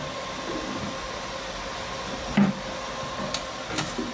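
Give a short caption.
Three hollow knocks as the homemade Peltier cooler box and its lid are handled.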